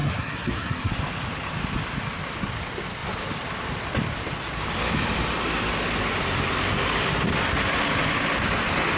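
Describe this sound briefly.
Passenger train running past on the line, with wheels rumbling and clattering on the rails.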